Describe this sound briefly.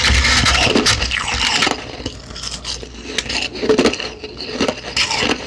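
Crushed ice being scraped and gathered by hand across a plate close to the microphone: a dense, irregular run of small clicks and crackles as the ice pieces shift and grind.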